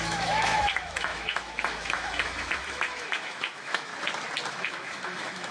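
The last chord of a bluegrass waltz on upright bass, acoustic guitar, fiddle and banjo rings out, the bass lingering for a few seconds. Then an audience applauds, with separate sharp claps standing out about three a second, thinning out near the end.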